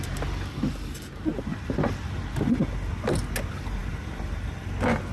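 Scattered knocks and clacks of handling in a small wooden boat as a caught fish is stowed and the line is worked. The sharpest come about one and a half, three, and four and a half seconds in, over a low steady rumble.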